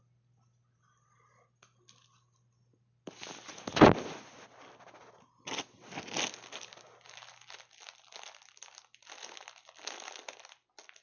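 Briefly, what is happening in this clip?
Packaging being torn open and crinkled by hand.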